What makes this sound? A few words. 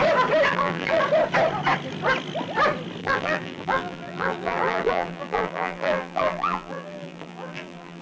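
dog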